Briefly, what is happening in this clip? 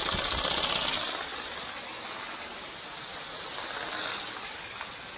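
Go Go Bird RC ornithopter's electric motor and flapping wings buzzing as it is released from the hand and flies off.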